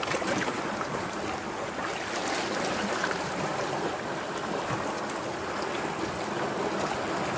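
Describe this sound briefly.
Sea waves.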